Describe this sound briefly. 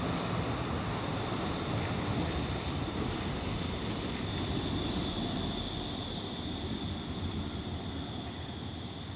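Street trams rolling past on street track.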